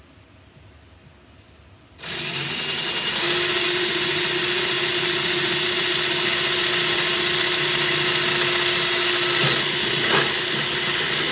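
Cordless drill with a step bit boring a control-pot hole through an acoustic guitar's top. It starts about two seconds in, runs steadily for about ten seconds with a couple of brief knocks near the end, then stops suddenly.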